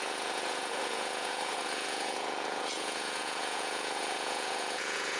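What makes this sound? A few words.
engine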